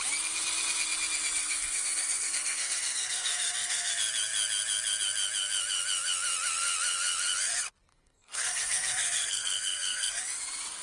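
Cordless drill/driver with a 10 mm spade bit boring into a maple trunk. The motor whines steadily for about eight seconds, its pitch slowly dropping as the bit bites into the wood. It stops briefly, then runs again for about three seconds.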